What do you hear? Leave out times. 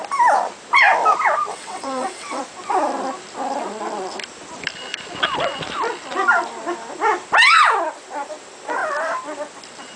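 Two-week-old puppies whimpering in many short, high calls that rise and fall in pitch.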